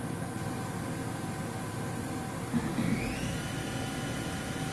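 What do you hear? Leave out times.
Haas VF-9/50 CNC mill's CAT50 spindle running with a high whine.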